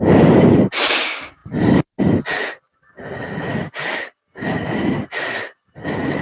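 A woman breathing hard in and out from exertion, a steady run of short, sharp breaths roughly one a second.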